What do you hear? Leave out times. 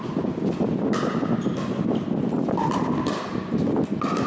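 Pickleball rally: paddles striking the plastic ball in a string of sharp, irregular pops, with ball bounces on the court.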